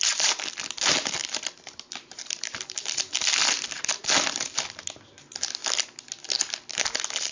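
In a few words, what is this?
foil wrapper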